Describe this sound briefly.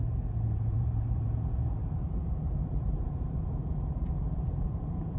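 Steady low drone of a 2022 Ford F-250 Super Duty Tremor pickup cruising, engine and road noise heard from inside the cab.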